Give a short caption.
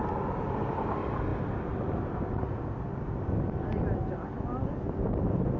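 Steady outdoor noise: the drone of a motorboat's engine passing at a distance, mixed with background voices.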